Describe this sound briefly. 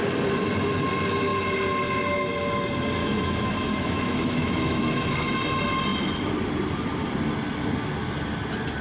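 A train running past on the line.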